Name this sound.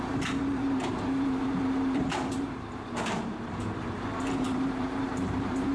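crane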